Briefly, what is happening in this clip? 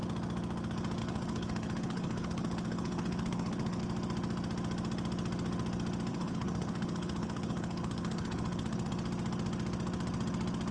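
Engine of a wooden outrigger fishing boat running steadily under way, over the rush of water and wind.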